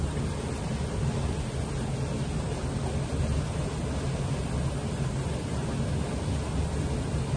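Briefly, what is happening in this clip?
Steady rush of water from a small forest waterfall pouring into a rock pool and the stream flowing over rocks.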